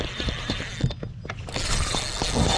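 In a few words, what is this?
fishing reel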